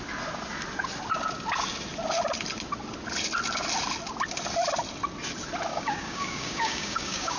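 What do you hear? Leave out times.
Wild turkeys calling: a long string of short, clipped calls, many dropping in pitch.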